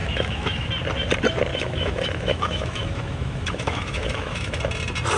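Noodles slurped from a small bowl, with light clicks of chopsticks against bowls and the metal hotpot.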